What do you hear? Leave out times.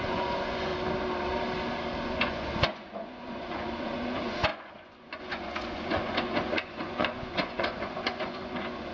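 Doosan DX180 LC excavator working: a steady diesel engine note under hydraulic load, with frequent knocks and clatters from the machine working the ground.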